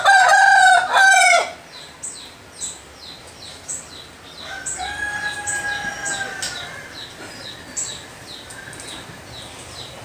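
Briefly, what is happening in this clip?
Roosters crowing.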